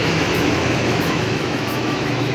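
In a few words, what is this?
motorbike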